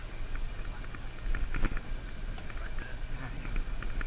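Steady low rumble of a fishing party boat's engine running at idle, with a single sharp knock a little under two seconds in.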